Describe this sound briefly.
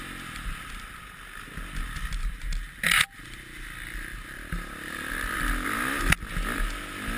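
Motocross bike's engine, heard from the rider's onboard camera, revving up and down as it is ridden hard round a dirt track.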